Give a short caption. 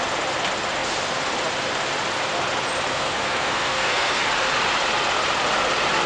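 Busy city street ambience.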